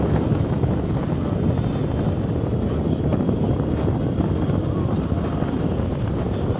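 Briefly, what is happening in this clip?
Wind buffeting the microphone of a phone held out of a moving vehicle's window, over the rumble of the vehicle driving on a desert sand track.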